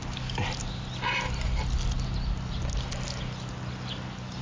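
Eating sounds: chewing with scattered sharp clicks of utensils, over a steady low hum, with a short voiced sound about a second in.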